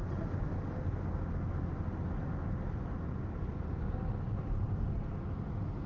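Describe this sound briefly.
Steady engine and road rumble heard from inside a moving vehicle's cabin.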